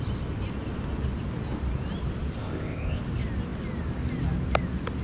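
Small birds chirping with short rising and falling calls and a quick trill, over a steady low rumble of wind and ride noise on an open chairlift. A single sharp click comes near the end.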